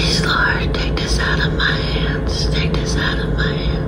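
A woman whispering in short phrases, fairly faint, just after a brief sung note ends at the very start.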